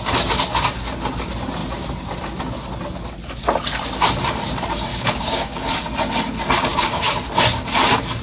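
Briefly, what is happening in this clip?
Scrubbing brush scrubbing wet soap scum off the outer bowl of a Fisher & Paykel Smart Drive washing machine, in quick scratchy back-and-forth strokes.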